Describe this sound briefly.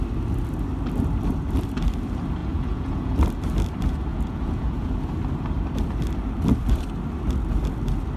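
Car driving, heard from inside the cabin: a steady low road and engine rumble, with scattered sharp pops from fireworks going off around the street.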